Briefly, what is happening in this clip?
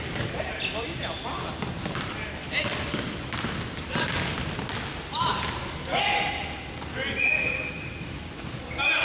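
Basketball bouncing on a hardwood gym floor, repeated knocks through the play, with players' voices calling out, echoing in a large hall.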